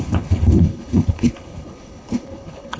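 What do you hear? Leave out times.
A PVC potato gun's threaded barrel being twisted off its chamber.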